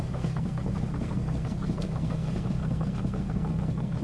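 2018 Subaru Outback's steering making a rapid run of short clicks, about five a second, as the wheel is turned with the car standing still, over the steady hum of the engine idling. The noise persists after the steering rack has been replaced twice, so the rack is not its cause.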